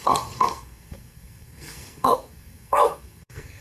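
Four brief, soft vocal sounds from a person, in two pairs: two close together near the start and two more about two seconds later.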